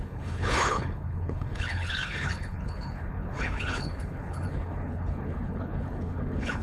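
Spinning reel being wound while a hooked carp is played, with short scraping and rustling noises a few times, over a steady low rumble.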